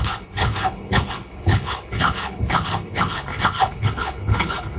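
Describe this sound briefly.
Knife chopping fresh dill on a wooden cutting board.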